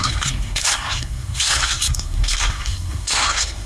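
About five short crunching rustles, roughly evenly spaced, over a low steady rumble: the noise of someone moving among dry, leafy plants while filming.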